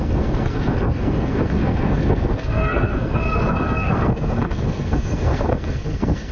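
Wind buffeting the handlebar camera's microphone as a mountain bike rolls fast over a sandy dirt trail, with tyre noise and frequent small knocks and rattles from the bike. A brief high-pitched tone, in two parts, sounds about two and a half seconds in.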